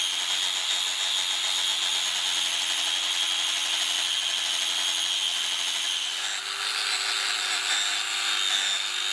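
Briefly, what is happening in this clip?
Angle grinder running with a steady high whine while grinding the steel head of a hammer, its pitch sagging now and then as the disc is pressed into the metal.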